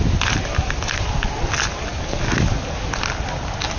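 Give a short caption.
Footsteps of a person walking on a dirt footpath, each step a short scuff at a walking pace, over a low steady rumble.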